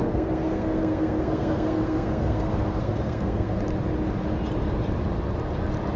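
A motor running steadily: a low rumble with a held drone.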